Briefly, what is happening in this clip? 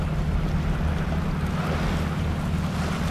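Triple Suzuki 300 outboard engines on a 38-foot Midnight Thunder boat running with a steady low drone, over the rush of water off the hull and wind on the microphone.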